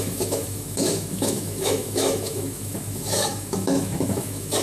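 Metal spatula scraping and stirring ground spices frying in an aluminium wok, in quick strokes about twice a second, with a faint sizzle underneath. The spices are still being toasted, not yet cooked.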